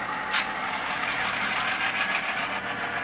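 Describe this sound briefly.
Tsunami TSU-AT1000 sound decoder in a Kato NW2 model switcher playing a diesel locomotive's running engine sound through its small speaker while the model moves.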